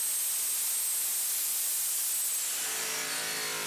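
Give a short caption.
Twin-turbo 427 cubic-inch LSX V8 running hard on a chassis dyno, heard close to its two 78 mm Turbonetics turbochargers. The engine note climbs in several stages over most of the run.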